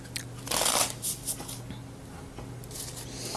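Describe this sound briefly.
Tarot cards being handled and shuffled, quietly.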